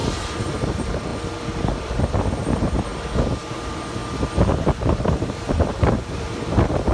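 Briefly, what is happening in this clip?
Airliner jet engines running at taxi idle, a steady whine under a roar.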